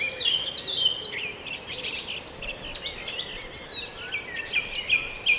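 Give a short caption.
Dawn chorus.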